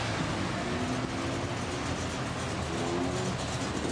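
Cars driving slowly past close by, one after another, with their engines running in a steady rumble.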